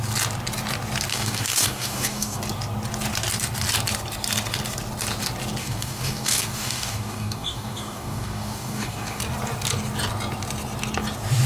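Small rustles and clicks of a new carburetor gasket and its plastic bag being handled as the gasket is fitted at the engine's intake, over a steady low hum. A longer, louder rustle comes near the end.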